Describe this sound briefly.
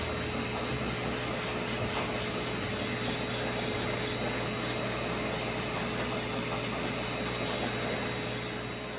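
Pet dryer blowing air through a corrugated hose onto a wet guinea pig: a steady rush of air with a thin high whine from the motor.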